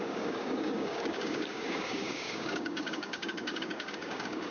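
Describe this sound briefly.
A 5-inch gauge 0-6-2 Metre Maid (Sweet Pea type) live steam locomotive running along the track, with a steady rumble and a rapid, even beat from its exhaust and wheels.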